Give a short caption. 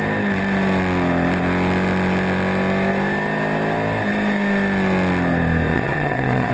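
Motorcycle engine heard from a camera mounted on the bike while riding. The engine note rises and falls again and again as the bike slows for bends and accelerates out of them, over a steady rush of wind.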